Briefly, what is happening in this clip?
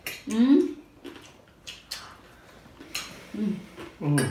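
People eating at a table: dishes and cutlery clink, with chewing and lip sounds. A few short murmured vocal sounds come between them.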